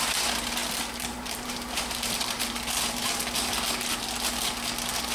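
Baking mix being scooped out of its plastic bag into a mixing bowl: irregular rustling and crinkling of the bag with small scrapes and clicks, over a steady low hum.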